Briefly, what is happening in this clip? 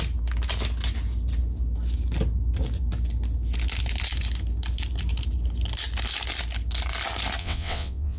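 Cellophane wrapper of a Panini Mosaic cello pack of basketball cards crinkling and tearing as it is pulled open by hand, a rapid run of crackles, over a steady low hum.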